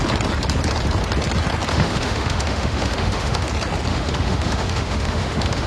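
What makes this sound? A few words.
water spray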